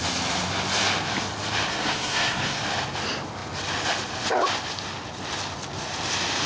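Dogs rustling through a thick layer of dry fallen leaves, with one short dog bark about four seconds in.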